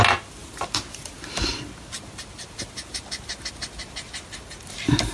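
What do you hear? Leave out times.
Alcohol marker nib scratching on a small piece of card as it is shaded, with scattered sharp clicks and knocks.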